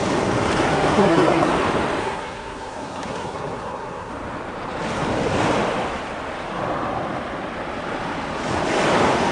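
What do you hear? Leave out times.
Black Sea surf breaking and washing up a sandy shore.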